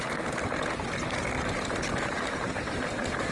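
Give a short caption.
Specialized Enduro full-suspension mountain bike descending a dirt trail at speed: a steady rush of tyres on dirt and wind, broken by frequent rattles and knocks as it hits bumps.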